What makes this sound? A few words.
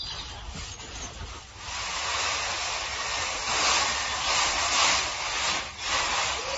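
straw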